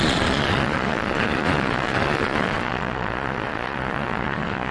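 Steady rushing of wind over a small onboard camera microphone, mixed with waves washing on a sandy shore; the noise eases a little after about three seconds.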